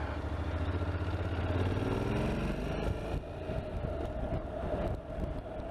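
Honda NC750X's parallel-twin engine pulling away from traffic lights: a low, steady engine note, then the pitch rises about one and a half seconds in as the bike accelerates.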